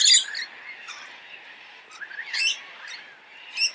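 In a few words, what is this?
parrot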